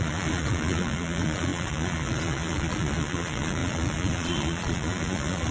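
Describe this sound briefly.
Rainwater gushing out of a drain outlet and splashing onto wet ground in the rain: a steady, loud rushing of water.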